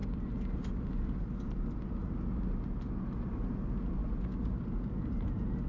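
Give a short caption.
Supercharged Toyota 2ZR 1.8-litre four-cylinder of a Lotus Elise Sport 220 II running as the car is driven, heard from inside the cabin, with the engine note rising and falling together with road noise. Sharp ticks sound here and there.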